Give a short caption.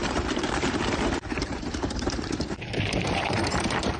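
Loaded hardtail mountain bike rattling over rough ground: a steady run of small clicks and knocks from the bike and its luggage.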